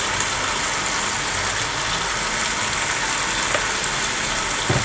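Aubergine pieces frying in oil in a steel pot, a steady sizzle, with a couple of short knocks near the end.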